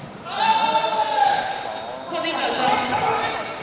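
Loud, high-pitched shouts at a karate kumite bout: one held for almost two seconds, then a shorter second one, ringing in a large hall. A short thump comes right at the start.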